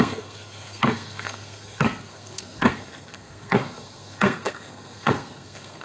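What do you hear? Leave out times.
Basketball dribbled on an asphalt driveway.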